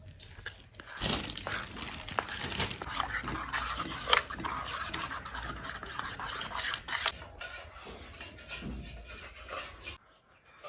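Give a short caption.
A metal spoon stirring and scraping gram-flour batter in a steel bowl.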